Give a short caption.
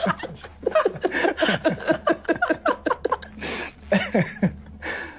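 A woman laughing hard, a long run of quick ha-ha sounds broken by a few short pauses.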